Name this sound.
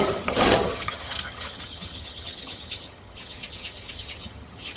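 hand sanding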